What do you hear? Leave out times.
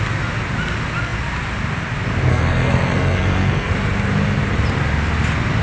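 Steady low outdoor rumble of distant road traffic.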